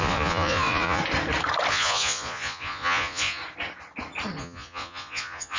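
Water splashing as hands are rinsed and washed with soap, heavy for the first two seconds or so, then thinning to scattered drips and small wet sounds of hands rubbing.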